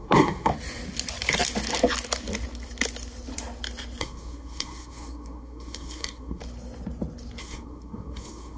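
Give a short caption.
Foil Pokémon booster-pack wrappers crinkling and rustling as they are handled.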